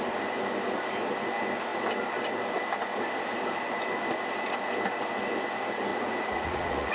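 Steady mechanical running noise with a constant thin high whine, from a machine running unseen in the workshop.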